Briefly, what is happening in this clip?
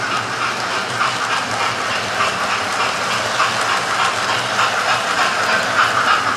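Model railway trains running on the layout, with a steady whirr of motors and a rapid clicking of wheels over the track.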